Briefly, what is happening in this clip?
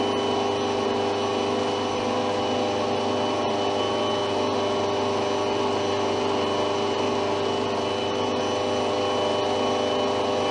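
Bosch stand mixer's electric motor running steadily with a whine, its beater working the creamed butter, sugar and egg mixture in a stainless steel bowl.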